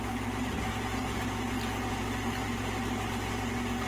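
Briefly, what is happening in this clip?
Steady low background hum of room noise, with a few faint clicks as a small honey jar is handled and turned over.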